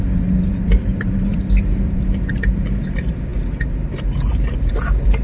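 Chewing and small wet mouth clicks from eating a sauce-dipped chicken tender, over a low steady hum that thins out about halfway through.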